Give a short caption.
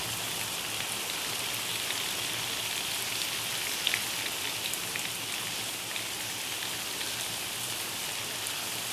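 Heavy rain falling steadily, with a few brief sharper ticks of drops here and there.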